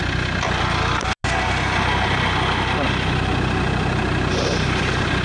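Land Rover Defender off-roader's engine idling steadily while stuck in mud on a winch line, with a few faint clicks early and a very brief dropout in the sound just under one and a half seconds in.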